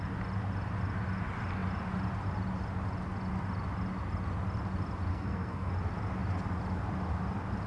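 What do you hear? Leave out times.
Steady low drone of the tugboats' and ship's diesel machinery as the cargo ship is towed past, with a faint fast high ticking over it.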